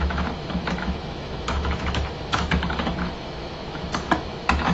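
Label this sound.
keyboard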